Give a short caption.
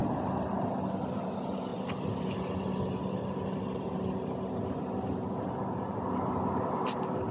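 Steady engine-like hum with a few faint low tones running through it and an occasional faint click.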